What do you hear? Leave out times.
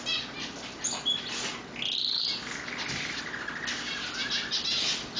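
Roller canary singing: rapid rolling trills and runs of quick repeated notes, among many short chirps.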